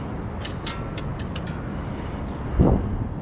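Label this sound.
fishing reel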